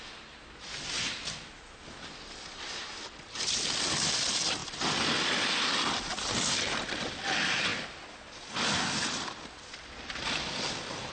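Snowboard sliding over packed snow, its edges scraping with a hiss that swells into several loud surges in the middle as it turns, then settles back to a lighter hiss.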